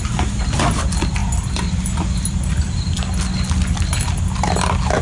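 Dog eating dry kibble from a bowl: irregular crunching clicks of chewing.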